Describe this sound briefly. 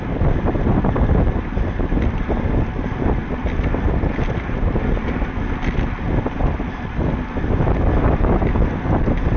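Wind buffeting the microphone of a camera mounted on a moving road bicycle: a loud, steady rumbling rush with constant flutter.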